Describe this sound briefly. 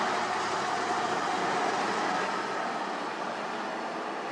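Kato mobile crane truck driving off slowly along a gravel road.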